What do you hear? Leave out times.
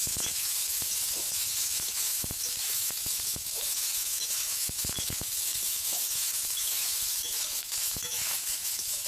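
Boiled, peeled eggs sizzling loudly in hot oil in an aluminium wok, with a metal ladle clicking and scraping against the pan as they are stirred.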